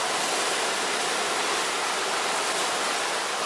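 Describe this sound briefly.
Sea waves breaking and washing over shoreline rocks.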